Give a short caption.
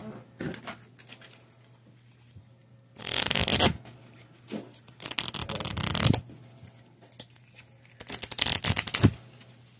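Stiff playing cards being handled in the hands: fanned, thumbed through and squared into a deck.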